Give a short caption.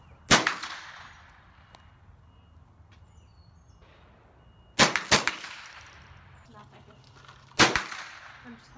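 Gunshots.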